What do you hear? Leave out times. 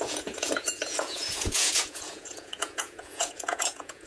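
Irregular light metallic clinks and clicks as a clutch release fork, its bearing and metal retainer clip are handled and fitted onto the pivot pin inside a BMW manual transmission's aluminium bellhousing.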